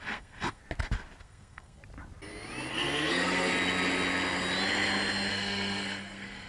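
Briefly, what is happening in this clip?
A few light knocks.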